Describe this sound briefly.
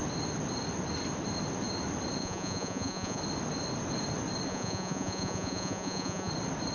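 Crickets chirping.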